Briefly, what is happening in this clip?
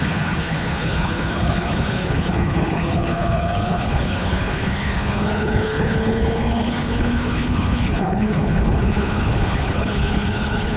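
IAME X30 125cc two-stroke kart engines at racing speed, heard onboard.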